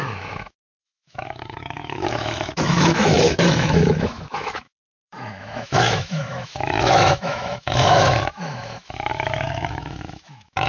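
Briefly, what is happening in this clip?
Jaguar roaring and growling.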